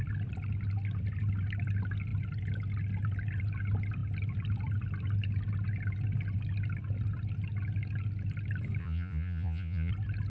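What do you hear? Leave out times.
Steady rushing and bubbling of aquarium water heard underwater, over a constant low hum.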